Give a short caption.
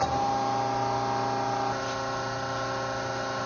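Hyd-Mech S-25P hydraulic horizontal band saw running without cutting, a steady hum from the machine with its blade free of the work.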